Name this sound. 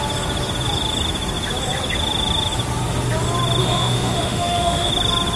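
insect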